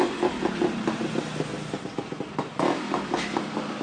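Motorcycle engine running, with a quick, irregular run of clicks and knocks and a couple of louder swells.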